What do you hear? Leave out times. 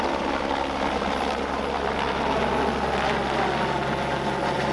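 Airbus AS350B3 Ecureuil helicopter, with its single Turbomeca Arriel 2B turboshaft, lifting off and climbing away carrying a bambi bucket on a long line.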